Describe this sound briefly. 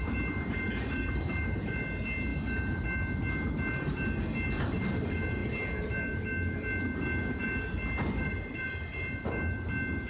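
Freight train of multilevel autorack cars rolling past at close range: a steady rumble of steel wheels on rail with occasional clacks and knocks, and a steady high whine held over it.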